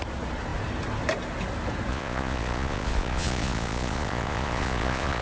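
Steady street background noise with a low traffic-like rumble and hiss, and one short sharp click about a second in.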